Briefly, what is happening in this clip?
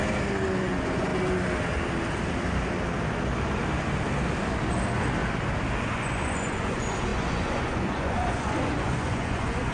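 Busy street traffic: a queue of cars idling and creeping forward, a steady rumble of engines and tyres.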